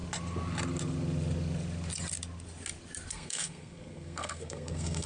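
Scattered sharp clicks and crackles of a plastic iMAX B6AC battery charger being handled while the tape on its case is peeled off.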